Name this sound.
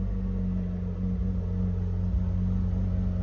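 car engine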